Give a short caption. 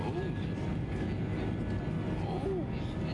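Jet airliner engines heard from inside the passenger cabin during the takeoff roll: a loud, steady low roar.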